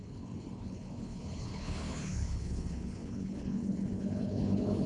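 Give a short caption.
Motorcycle engines on the road.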